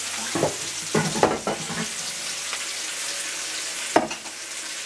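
Vegetables (onion, carrot and bell pepper) sizzling steadily in a frying pan on high heat. A few clattering knocks come between about half a second and two seconds in, and one sharp knock a little after four seconds.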